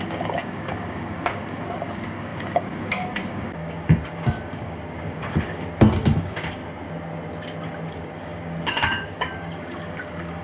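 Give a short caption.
Kitchen work.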